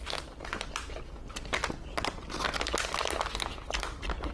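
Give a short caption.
Close-up chewing and biting of braised pork belly.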